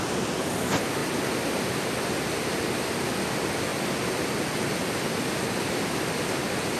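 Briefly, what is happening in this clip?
A steady, even rushing noise with no break.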